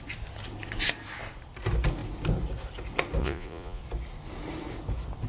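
Handling noise of a plastic cordless leaf blower on a plywood workbench: scattered knocks and clicks as a clamp is fitted to its handle. The blower's motor is not running.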